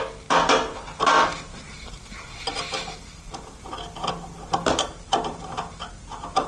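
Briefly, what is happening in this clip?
Combination wrench clinking and tapping against the metal crankcase of a 1944 Briggs & Stratton Model B engine while the oil pump is bolted in. It is a run of light metallic clicks.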